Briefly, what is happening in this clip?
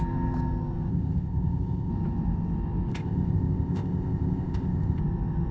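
Steady cabin noise of an Airbus A320-family airliner taxiing on the ground: the engines running at idle give a low rumble with several steady tones. A few faint clicks sound in the cabin.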